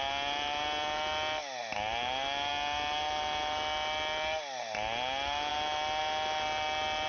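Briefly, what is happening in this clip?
Stihl 070 two-stroke chainsaw cutting lengthwise through a teak log.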